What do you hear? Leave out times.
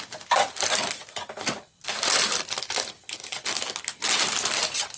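Packaging crinkling and rustling in irregular bursts as hands rummage through a parcel of wax melts.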